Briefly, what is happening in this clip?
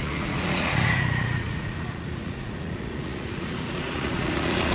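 Street traffic: motor vehicles running along the road.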